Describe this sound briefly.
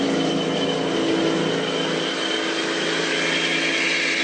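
Diesel Dodge Ram 2500's Cummins engine held at high revs during a burnout, the rear tyres spinning in their own smoke.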